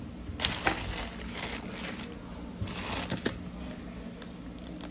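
Soft rustling and light handling noises as hands move small metal coaxial connectors about, with a couple of faint clicks and a faint steady low hum underneath.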